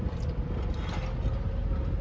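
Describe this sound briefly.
Lovol 504 diesel tractor engine running steadily under load while pulling a two-bottom plough through the soil, with several sharp knocks and clatters along the way.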